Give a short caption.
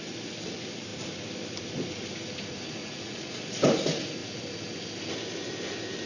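Knife and tuna being handled on a plastic cutting board while sashimi is sliced and plated: a few separate knocks and taps.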